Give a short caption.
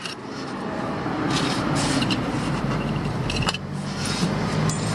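Hands working on a car's front suspension by the subframe: scattered metallic clicks and light scrapes over steady background noise that drops away suddenly after some of the clicks and swells back.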